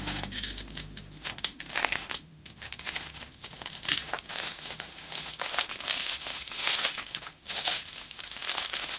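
Plastic mailer pouch and bubble wrap crinkling and rustling in irregular handfuls as the pouch is slit and pulled open.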